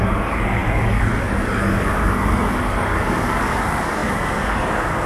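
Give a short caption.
City road traffic: cars driving past in waves that swell and fade, over a steady low hum.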